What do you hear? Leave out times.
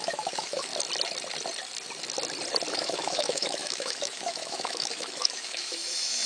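A scuba diver breathing through a regulator underwater: a short hiss on each inhale.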